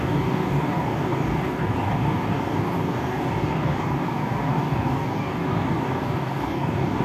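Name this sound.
vehicle noise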